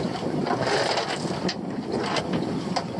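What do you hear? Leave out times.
Wind buffeting the microphone over choppy sea water slapping against a small open boat, with scattered knocks and clicks from rope and gear being handled.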